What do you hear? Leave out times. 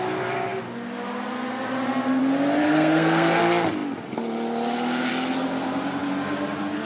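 Porsche 935 race cars' turbocharged flat-six engines at full throttle on track, the pitch climbing steadily through each gear and dropping sharply at every upshift, several times over as cars pass and pull away.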